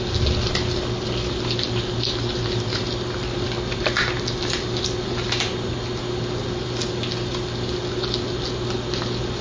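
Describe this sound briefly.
A Pembroke Welsh Corgi gnawing a cow tail wrap chew (dried cow tail wrapped in its own skin): irregular clicks and crunches of her teeth on the chew.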